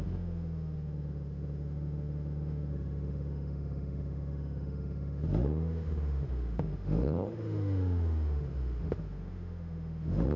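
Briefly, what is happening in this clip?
2015 Scion FR-S's flat-four engine through its TRD cat-back exhaust, idling steadily.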